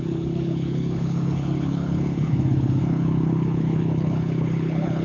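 An engine running steadily, a low hum that shifts in pitch briefly about two seconds in.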